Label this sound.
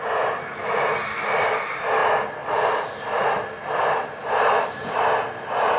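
model steam locomotive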